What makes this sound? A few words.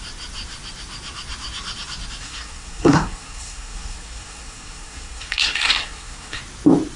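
nail file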